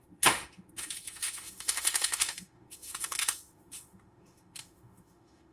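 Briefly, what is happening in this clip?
Crinkling and crackling of aluminum foil and a foil seasoning packet being handled, in irregular short bursts.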